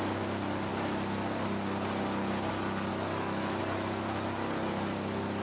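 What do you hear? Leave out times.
Airboat-320 SE airboat's engine and propeller running loud at a steady, unchanging speed.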